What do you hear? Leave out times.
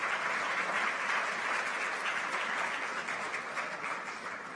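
Audience applauding.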